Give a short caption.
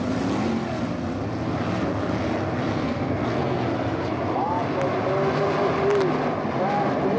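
A pack of sprint car engines revving on a dirt oval.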